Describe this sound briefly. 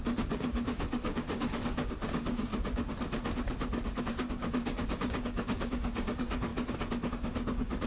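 A steam train running with a fast, even beat.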